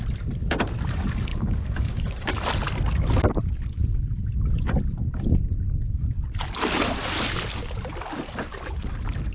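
Wind buffeting the microphone over water slapping against a small wooden boat. A burst of rushing splashing comes about six and a half seconds in and lasts a second or so.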